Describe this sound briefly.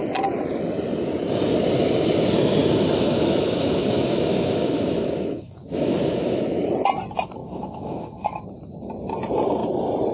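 Portable canister gas stove burning with a steady hiss, under a steady high chirring of crickets. Several short knocks of cookware and a water bottle being handled on and around the stove.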